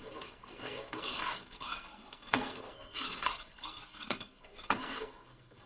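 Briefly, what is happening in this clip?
Long metal ladle stirring and scraping around a metal cooking pot as a masala gravy is fried, with repeated scrapes and clinks against the pot at an uneven pace.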